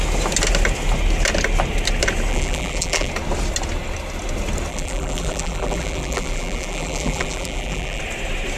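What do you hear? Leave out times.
Vehicle driving slowly along a rough dirt track: a steady low engine and road rumble.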